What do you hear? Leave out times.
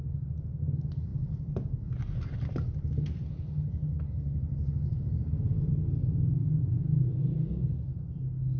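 Steady low hum.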